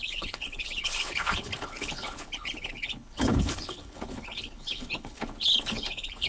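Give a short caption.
A brood of young broiler turkey poults in a box, peeping continually in many short high chirps.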